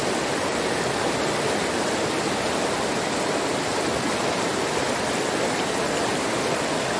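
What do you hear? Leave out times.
Running water flowing steadily, an even sound without breaks or changes.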